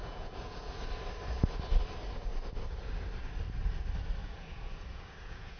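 Aircraft jet engines running at the airport, a steady low rumble with a faint steady whine and two brief thumps about two seconds in.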